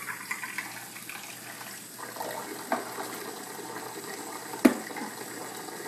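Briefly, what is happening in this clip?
Kitchen faucet running in a thin stream into a sink of soapy water, with small splashes and clinks as plastic cups are dipped and lifted.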